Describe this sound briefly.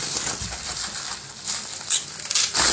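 A plastic courier mailer and the bubble wrap inside it being torn open and crumpled by hand. A steady crinkling runs throughout, broken by sharp crackles and rips.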